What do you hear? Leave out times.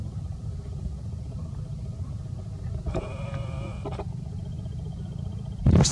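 Low, steady rumble of wind and handling noise on the microphone.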